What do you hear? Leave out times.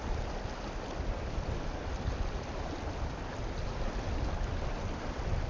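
Shallow, fast mountain river rushing over rocks and cobbles, a steady loud rush with a heavy low rumble, heard close to the water.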